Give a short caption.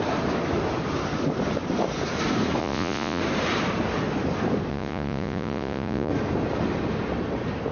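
Freight train cars rolling past close by: a steady rumble and clatter of steel wheels on rail, with wind buffeting the microphone.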